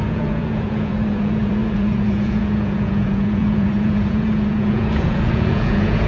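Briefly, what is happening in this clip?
Scania K280UB city bus heard from inside the cabin while under way: its 9.3-litre five-cylinder diesel rumbles.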